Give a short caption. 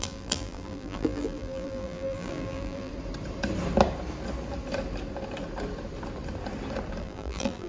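Scattered small clicks and taps of hand assembly: a hand screwdriver turning screws into a plastic and metal ESC housing on a carbon-fibre drone motor arm.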